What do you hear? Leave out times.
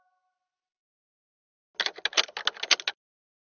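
Keyboard typing clicks in two quick runs.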